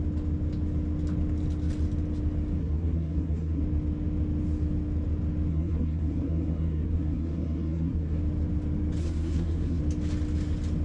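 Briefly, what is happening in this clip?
Steady low engine hum with a held tone, heard from inside a standing diesel train.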